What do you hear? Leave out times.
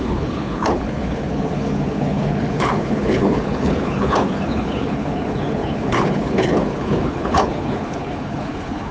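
A tram running past on grass-covered track.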